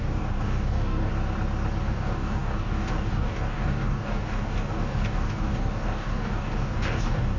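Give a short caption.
IHC 745 tractor's diesel engine running as the tractor drives along, heard from inside its cab; the engine note shifts with the revs a couple of times, and a few sharp knocks come through.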